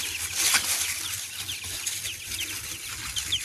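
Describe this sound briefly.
Baby chicks peeping, a constant stream of short, high, falling chirps.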